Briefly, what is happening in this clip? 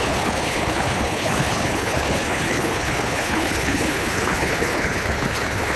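Mountain stream running steadily over rocks, an even rush of water.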